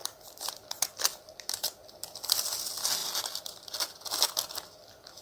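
Crinkly packaging being handled and opened to take out a small item: uneven crinkling and rustling with short tearing sounds, busiest around the middle.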